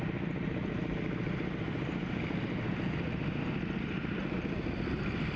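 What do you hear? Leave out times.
Ka-52 attack helicopter's coaxial rotors and twin turboshaft engines running in a steady drone overhead.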